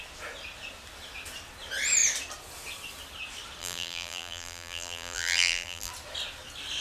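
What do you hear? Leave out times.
Birds chirping.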